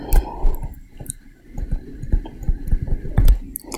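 Stylus tapping and clicking on a tablet screen while a word is handwritten. The clicks are faint and irregular, with a sharper pair about three and a half seconds in.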